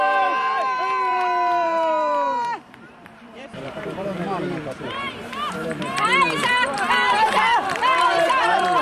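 A crowd of spectators cheering on a skier. First comes a held chorus of voices that slides down in pitch and cuts off about two and a half seconds in. After a brief lull, many short overlapping shouts follow.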